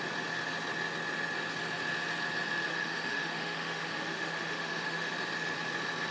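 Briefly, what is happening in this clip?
Railway level crossing audible warning alarm sounding continuously as a steady high-pitched tone while the barriers are down and the red lights flash.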